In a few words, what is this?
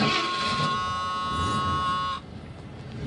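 truck buzzer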